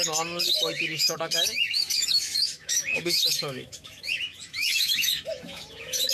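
Many caged aviary birds chirping: quick, high calls overlapping one another throughout.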